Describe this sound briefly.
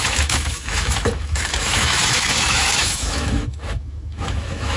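Baking parchment paper rustling and crinkling as it is handled, in irregular bursts.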